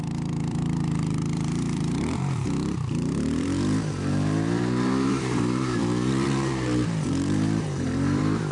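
Small dirt bike engine running at a steady pitch, then revving up and down about once a second as the bike is ridden through mud.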